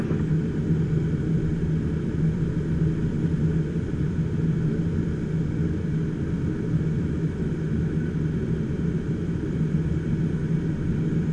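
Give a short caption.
Diamond HK-36 Dimona motorglider's engine and propeller running steadily in flight, heard from inside the cockpit.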